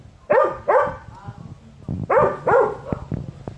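A dog barking: two quick double barks, the first pair about half a second in and the second about a second and a half later.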